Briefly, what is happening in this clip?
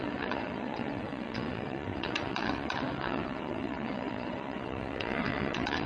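A few faint computer keystrokes and mouse clicks over a low steady hiss.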